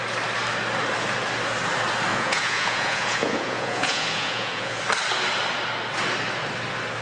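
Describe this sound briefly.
Ice hockey play: skates scraping the ice under a steady hiss.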